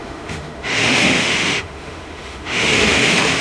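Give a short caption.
A person breathing close to the microphone.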